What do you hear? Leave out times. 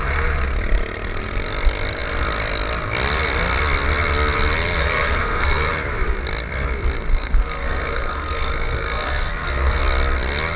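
Small four-stroke pit bike engines revving up and down as the throttle opens and closes through the turns, with heavy wind rumble on the helmet-mounted microphone.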